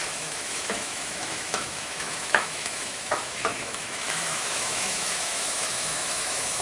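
Minced lamb with peas, carrots and pureed tomato sizzling in a stainless steel frying pan as a wooden spatula stirs it. The spatula knocks against the pan about five times between a half and three and a half seconds in.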